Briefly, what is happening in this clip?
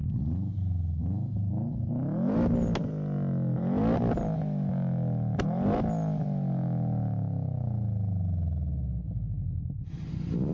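Subaru Impreza WRX turbocharged flat-four engines being revved repeatedly, the exhaust note rising and falling with each blip.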